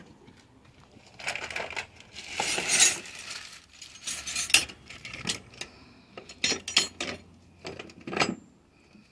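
Small metal objects clinking and clattering as they are handled, in a string of separate clicks and short rattles, loudest about two and a half and four and a half seconds in.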